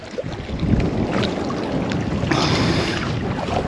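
Wind buffeting the microphone, a steady rumbling noise that swells in about half a second in, with small waves lapping on the lake shore.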